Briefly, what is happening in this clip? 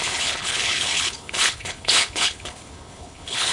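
Aerosol spray can fired through a thin straw nozzle into a rusty revolver's action.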